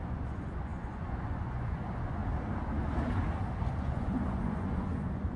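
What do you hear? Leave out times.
Road traffic noise.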